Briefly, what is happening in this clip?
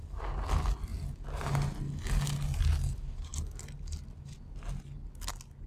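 Hands crushing, squeezing and raking through a pile of dry soap shavings, making a crunching, crinkling noise that comes and goes unevenly with each handful.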